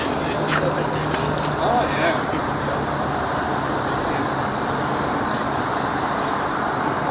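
Steady low hum of an idling vehicle engine, with faint, indistinct voices talking in the background.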